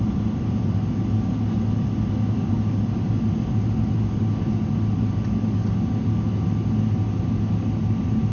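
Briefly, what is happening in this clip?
Steady cabin hum inside a Boeing 777-300ER on the ground: a constant rush of air over a low drone, with a couple of thin steady whining tones above it.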